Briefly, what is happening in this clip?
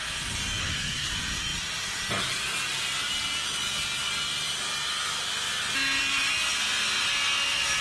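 Circular saw running as it cuts through a sheet of OSB board.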